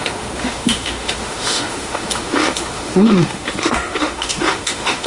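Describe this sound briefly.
Slurping of hot kalguksu (knife-cut wheat noodles) from bowls: several loud drawn-in slurps, with chewing and small clicks between.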